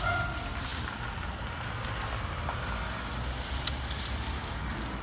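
Dry leaf litter and twigs rustling and crackling under two black cats scuffling together, with a few sharp clicks, over a steady low rumble.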